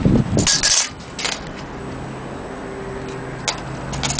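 A few irregular sharp clicks and rustles of handling, after a low rumble of handling noise that dies away in the first second.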